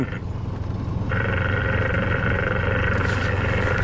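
Steady hiss from the speaker of a diver-to-surface communications box with its channel open, starting about a second in over a steady low hum, just after the end of a voice.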